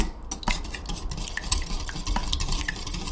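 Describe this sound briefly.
A wire balloon whisk beating two raw eggs in a ceramic bowl makes a fast, continuous clicking and swishing as the wires strike the bowl.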